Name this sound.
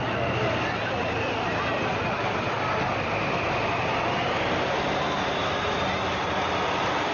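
vehicle engine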